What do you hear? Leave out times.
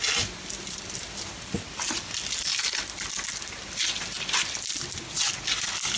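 Foam-bead slime pressed, pulled apart and kneaded by fingers.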